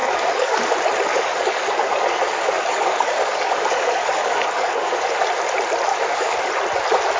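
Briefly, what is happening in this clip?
Shallow river running over a stony bed: a steady rush of water.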